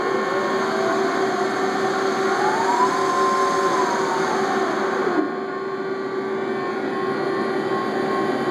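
Tsugami CNC machine running through its cycle, with a steady motor hum and tone. A whine rises in pitch over about three seconds and then falls away a little past halfway. At that point a hiss cuts out and the machine settles to a quieter steady run.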